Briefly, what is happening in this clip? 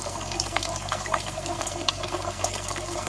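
Steady running, trickling water flowing into a pond.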